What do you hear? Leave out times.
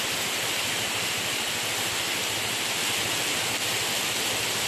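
Heavy tropical rain pouring down steadily onto a flooded street and pavement, a dense, even hiss.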